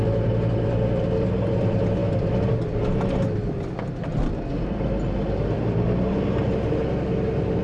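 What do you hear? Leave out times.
Farm tractor's engine running steadily, heard from inside the cab, with a steady hum whose level dips briefly a few times.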